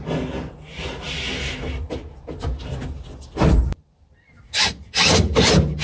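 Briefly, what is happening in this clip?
Sheet-metal water heater housing scraping and knocking as it is pushed into its wall opening, with the door frame set against it. After a short pause, a cordless driver runs in four or five short bursts, driving screws into the frame.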